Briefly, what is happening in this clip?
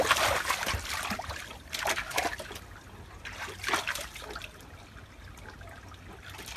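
A dog splashing and paddling through a shallow trickling stream, with irregular splashes and patters of water.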